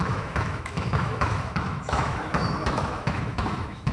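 Basketballs bouncing on a hardwood gym floor: irregular, overlapping thuds that echo around the big hall, with a brief high squeak midway.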